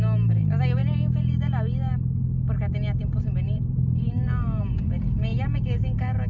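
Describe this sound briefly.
Car engine and road noise heard inside the cabin while driving.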